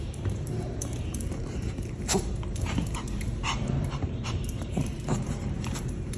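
Small white Pomeranian-type dog prancing on a marble tile floor: a quick irregular patter of claw clicks on the tile, with one sharper tap about two and a half seconds in, and a few soft whimpers.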